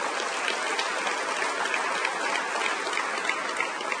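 Audience applauding, a dense patter of many hands clapping that holds steady and starts to die down near the end.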